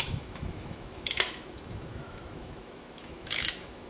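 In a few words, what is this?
ratchet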